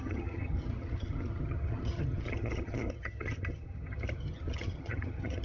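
Low rumbling wind and rolling noise on a camera riding a bicycle through a street, with a run of sharp clicks and rattles from about two seconds in.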